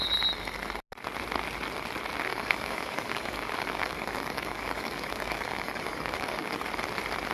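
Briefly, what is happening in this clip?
Steady rain falling, an even hiss.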